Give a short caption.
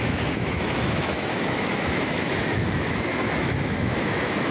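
Sea surf washing in and breaking against a rock breakwater, with wind buffeting the microphone: a steady, loud wash of noise.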